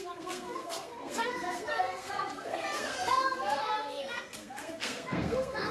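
A group of young children talking and calling out at once, several voices overlapping.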